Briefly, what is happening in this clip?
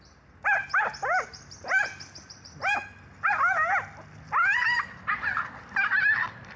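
Dog yelping and whining excitedly in short, high-pitched cries.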